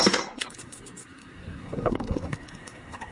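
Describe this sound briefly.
Piston ring compressor being worked around a piston.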